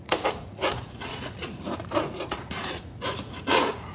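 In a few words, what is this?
spoon stirring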